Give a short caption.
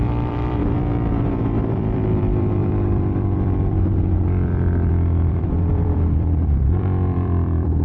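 Big-displacement sport motorcycle engine, a KTM 1290 Super Duke R V-twin, accelerating hard at expressway speed: its pitch climbs repeatedly and drops sharply at each gear change. The bike is being run hard after a long time unused.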